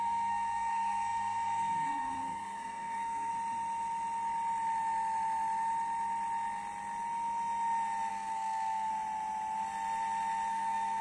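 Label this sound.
electric motor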